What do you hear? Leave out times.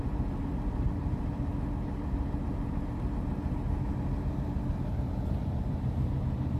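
Scania R 450 tractor unit's 13-litre straight-six diesel idling steadily.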